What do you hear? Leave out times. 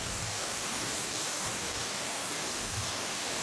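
Waterfall rushing steadily: a tall fall plunging down a narrow rock gorge into smaller cascades, an even, unbroken hiss. A few soft low bumps come through underneath.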